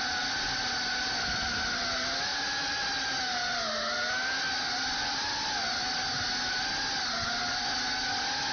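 FPV quadcopter's brushless motors and propellers whining, picked up by the onboard camera. The pitch rises and falls with the throttle, dipping about three and a half seconds in and again a couple of seconds later.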